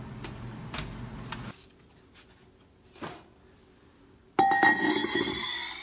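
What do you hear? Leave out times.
Metal tongs clink against a drying oven's wire rack and foil sample trays, over a steady hum from the oven.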